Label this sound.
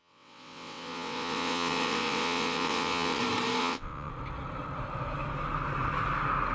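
tractor engine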